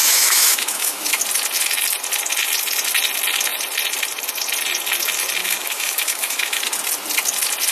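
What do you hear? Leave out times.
Pork belly sizzling in a hot pan, a steady hiss with frequent spitting crackles.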